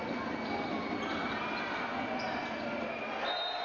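Indoor basketball game: the ball bouncing on the hardwood court over the voices of the crowd filling the hall. Near the end a referee's whistle blows, calling a personal foul.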